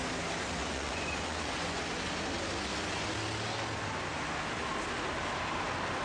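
Steady, even rumble of a Mexico City Metro train in the station.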